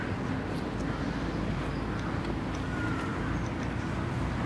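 Steady rumble of road traffic, a continuous low hum of passing cars with no clear single event.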